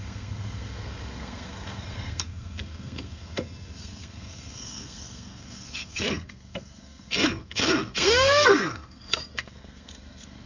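Pneumatic impact wrench run in a few short bursts about two-thirds of the way in, loosening a brake caliper bracket bolt; the last burst winds down with a falling pitch.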